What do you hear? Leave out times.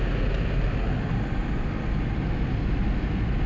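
Steady engine and road noise of a moving car, heard from inside the cabin.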